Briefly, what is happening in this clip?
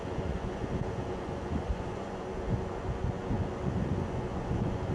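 WAP-4 electric locomotive approaching slowly with its train: a steady mechanical hum over a low rumble. Wind buffets the microphone throughout.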